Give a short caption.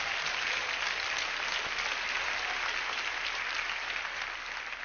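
Large audience applauding in a big hall.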